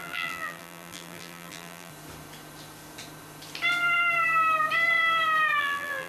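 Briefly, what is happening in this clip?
A domestic cat meowing.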